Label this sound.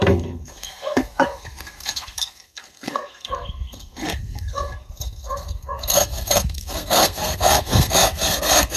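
handsaw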